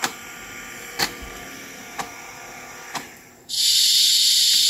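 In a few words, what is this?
cassette player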